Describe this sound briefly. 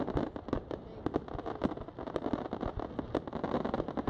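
Aerial fireworks display.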